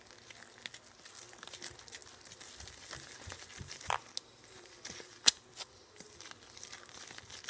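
Slime being squished and kneaded by hand in a plastic cup: soft, irregular crackling with many small clicks and pops, and a sharper pop about five seconds in.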